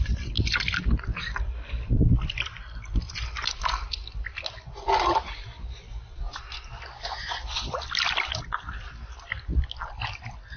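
Hands working in thick wet mud: irregular squelches, squishes and crunches, with a few louder wet bursts.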